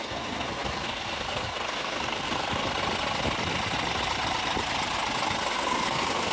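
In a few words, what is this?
truck engine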